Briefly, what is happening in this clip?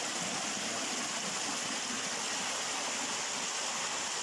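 Stream water spilling over a sandbag weir and cascading down over rocks.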